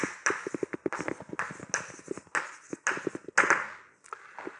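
Chalk writing on a blackboard: a quick run of sharp taps and short scratchy strokes as a heading is written out letter by letter.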